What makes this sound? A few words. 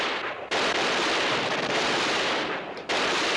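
machine gun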